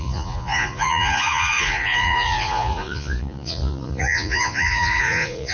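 Rooster crowing twice, two long calls of about two seconds and a second and a half, over a low steady background rumble.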